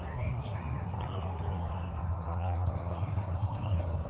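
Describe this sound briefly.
Wild turkeys gobbling and calling in spring woods, among a steady chorus of chirping songbirds.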